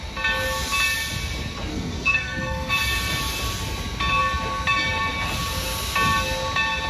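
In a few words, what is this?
steam locomotive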